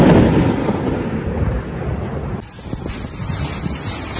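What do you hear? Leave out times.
Heavy rain and hail pelting down in a thunderstorm. It is loud and dense.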